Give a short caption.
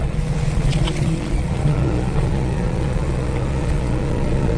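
Garbage truck's diesel engine running steadily while its rear-loader compactor crushes bags of diapers in the hopper.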